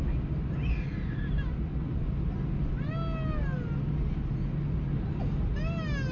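Steady low drone of an Airbus A319 cabin, with two short high wailing cries, each rising then falling, about two and a half and five and a half seconds in.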